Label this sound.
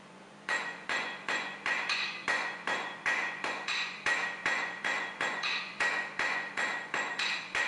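hammer on anvil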